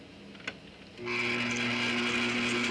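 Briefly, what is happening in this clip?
Electric stand mixer switched on: a single click.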